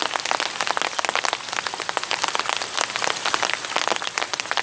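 Light rain pattering on an umbrella overhead and on the creek's surface: a dense, irregular patter of sharp drop ticks.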